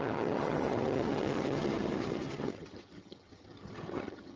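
Dried pieces sliding off a woven bamboo tray into a plastic sack: a loud, grainy rushing that dies down after nearly three seconds.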